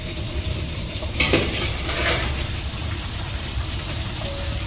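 Chicken pieces sizzling as they fry in browned onion in a cooking pot, with a spoon scraping against the pot twice, about a second and a half and two seconds in.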